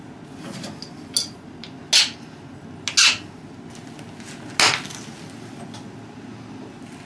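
Pressure flaking a stone point held in a leather pad: four sharp snaps about a second apart as pressure flakes pop off the edge, the loudest and sharpest about five seconds in.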